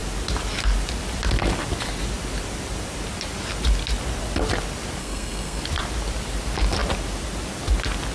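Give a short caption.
Utility knife slicing and shaving a bar of soap: an irregular run of sharp clicks and short cutting strokes as the blade bites through and pieces break away.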